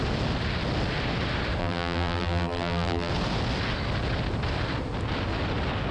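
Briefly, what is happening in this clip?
Loud, steady wind rush buffeting the microphone of a moving quad bike, with the quad's engine running underneath.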